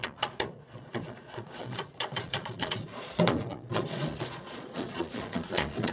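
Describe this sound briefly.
Handling noise inside a Mitsubishi Lancer's trunk lid as the high-mounted brake light is fitted. Gloved hands rub, scrape and click against the light's plastic housing, its wiring and the sheet metal, and a nut is threaded onto the light's mounting stud by hand.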